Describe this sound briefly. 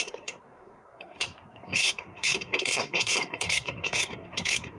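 Ratcheting wrench clicking as it is swung back and forth to tighten a bolt on a steel hitch bike rack.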